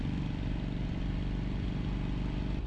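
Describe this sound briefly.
A 1964 Honda CA77 305 Dream's 305 cc four-stroke twin-cylinder engine running under way.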